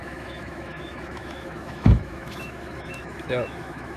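A single short, dull thump about two seconds in, over a steady low hum.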